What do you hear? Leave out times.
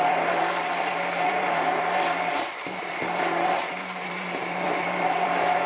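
Handheld immersion blender motor running steadily with a constant hum, its blade whirring in soy milk as oil is blended in to emulsify an eggless mayonnaise.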